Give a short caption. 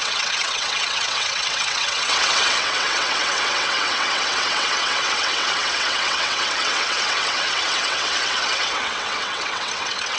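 Chrysler A57 Multibank tank engine running on a test stand: 30 cylinders in five inline-six banks on one crankshaft, 1253 cubic inches, giving a dense, steady engine sound.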